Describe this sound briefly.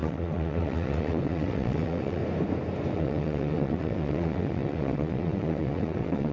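Running noise of a KiHa 185 diesel limited-express railcar at speed, heard from inside the car: a steady low engine and rolling drone with wheels clicking now and then over rail joints.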